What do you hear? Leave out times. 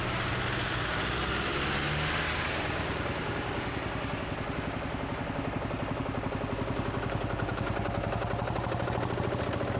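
Old tractors' engines running at low speed as the tractors drive past one after another, growing louder as each one nears.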